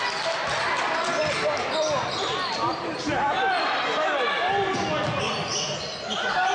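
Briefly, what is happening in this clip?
Basketball game play in a gym: the ball bouncing on a hardwood court as players dribble, with voices calling out over it, all echoing in the hall.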